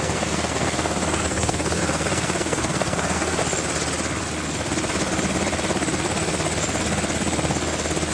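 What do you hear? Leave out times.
UH-60J Black Hawk helicopter running on the ground with its main rotor turning: a steady rotor and turbine noise with a high, constant turbine whine, gradually getting louder.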